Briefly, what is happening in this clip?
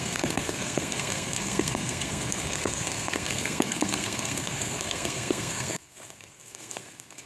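Steady rain in a forest.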